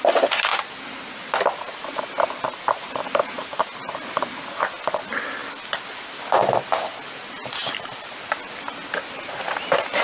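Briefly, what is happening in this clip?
Hand screwdriver driving small screws to fix a circuit board to a block of wood, with irregular clicks, knocks and scrapes of the board and tools being handled on a table.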